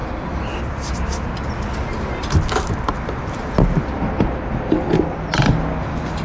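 Scattered clicks and scrapes of a hand screwdriver turning small screws into a flood light's metal mounting bracket, over a low steady rumble. The sound cuts off abruptly near the end.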